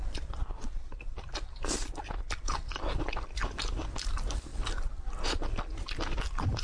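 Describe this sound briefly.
Close-miked eating: a person biting and chewing spicy sauce-coated skewered food with wet, sticky smacks and crunches.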